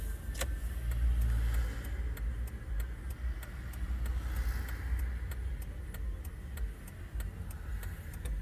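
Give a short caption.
Low engine and road rumble of a car moving slowly in traffic, heard from inside the cabin.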